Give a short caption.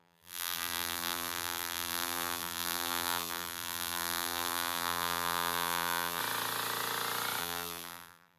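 Paper flat-four model engine running on compressed air from balloons.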